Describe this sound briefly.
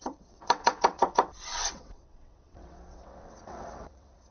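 Kitchen knife chopping on a wooden cutting board, in quick runs of taps with scraping and rubbing sounds in between.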